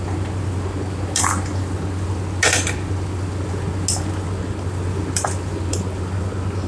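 Raw potato cubes tipped into a pan of fried onion-tomato masala, with a loud clatter about two and a half seconds in, then a wooden spatula scraping and stirring in the pan a few times. A steady low hum sits under it all.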